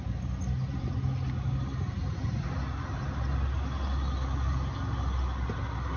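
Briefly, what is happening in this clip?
Steady low engine rumble whose pitch slowly wanders, with a few light clicks over it.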